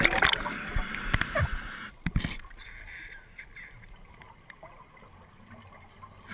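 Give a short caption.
Scuba regulator exhaust.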